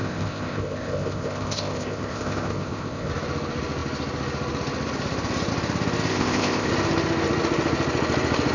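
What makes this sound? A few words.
miniature locomotive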